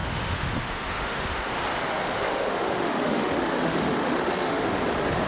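Whitewater rapids of a river rushing over rocks, a steady loud wash of water noise.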